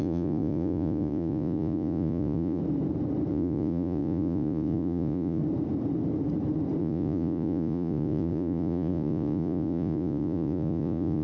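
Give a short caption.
Steady cabin noise of a Boeing 737-800 in flight, heard inside by a window over the wing: the drone of its CFM56-7B turbofan engines and the airflow over the plane, with a strong low hum.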